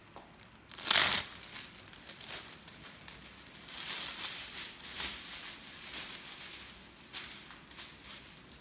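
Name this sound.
plastic apron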